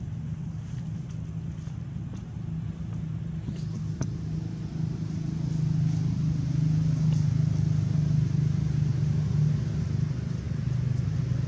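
A steady low motor drone, like a vehicle engine running nearby, growing louder about halfway through, with one sharp click a little before.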